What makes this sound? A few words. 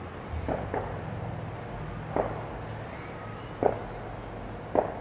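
thumps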